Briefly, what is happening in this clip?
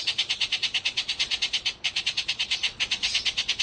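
Javan kingfisher (tengkek buto) giving a long, very rapid rattling chatter of evenly repeated notes.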